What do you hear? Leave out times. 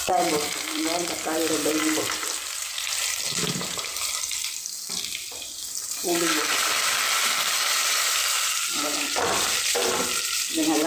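A wooden spatula stirs and scrapes in a kadai of dry-roasting peanuts and dal, with a few sharp knocks against the pan.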